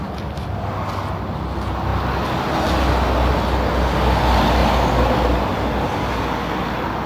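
Car road noise: an even rush of tyres and engine with a low rumble, swelling to a peak about four seconds in and then fading away.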